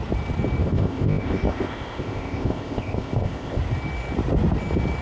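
Level crossing warning alarm beeping steadily, about one short high beep a second, over irregular low rumbling and knocks from a passing freight train.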